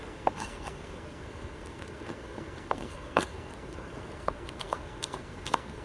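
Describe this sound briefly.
A cleaver chopping green onions on a wooden chopping board.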